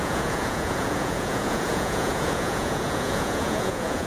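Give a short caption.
Steady rush of Iguaçu Falls, heavy water falling and churning.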